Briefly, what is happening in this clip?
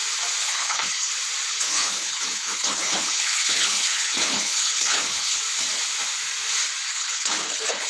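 Cauliflower florets and green peas sizzling as they sauté in ghee in a pan, while a steel spatula stirs them with frequent, irregular scraping strokes against the pan.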